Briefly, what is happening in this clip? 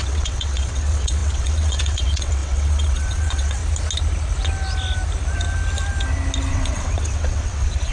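A hooked fish thrashing at the pond surface as it is pulled in.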